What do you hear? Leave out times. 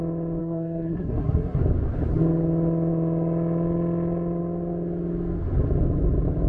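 Maserati GranCabrio S's 4.7-litre Ferrari-derived V8 exhaust on the move.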